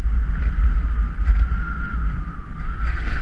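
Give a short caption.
Wind noise on a body-mounted camera's microphone while snowboarding downhill, with the board scraping over snow.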